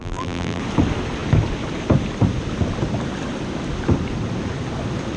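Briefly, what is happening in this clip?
Canoe paddles dipping and splashing in river water, with irregular splashes over a steady wash of moving water.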